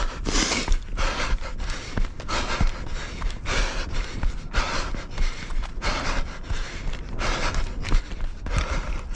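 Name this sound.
breathing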